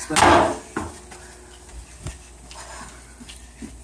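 A heavy rubber tyre set down onto a stack of tyres with a loud thump about half a second in, followed by a few lighter knocks.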